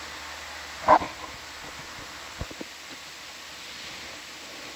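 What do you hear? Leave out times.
A pause in the talk.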